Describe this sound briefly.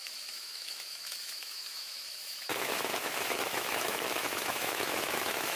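Tropical forest ambience.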